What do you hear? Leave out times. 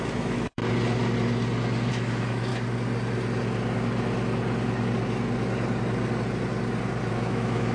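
Toro riding lawn tractor's engine running at a steady speed while mowing thick grass, its mower blades turning.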